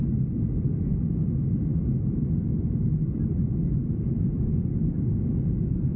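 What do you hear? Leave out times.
Boeing 737-800's CFM56-7B jet engines at takeoff power, heard inside the cabin over the wing during the takeoff roll: a loud, steady, deep roar.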